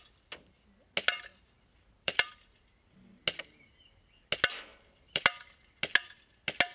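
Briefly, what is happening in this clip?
ASG M9 Heavy Weight gas blowback airsoft pistol, run on Ultrair gas, firing about ten single shots, each a sharp crack.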